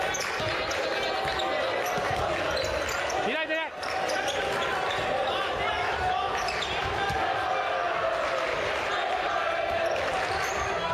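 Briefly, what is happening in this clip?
Basketball game in a large gymnasium: a ball bouncing on the hardwood court under continuous shouting and calling from players and benches.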